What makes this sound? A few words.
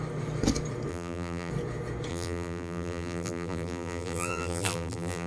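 dog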